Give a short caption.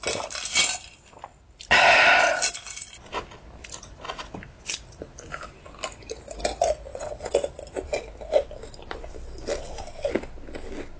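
Close-miked eating sounds: chocolate cake and chocolate sweets being chewed with wet smacks and clicks.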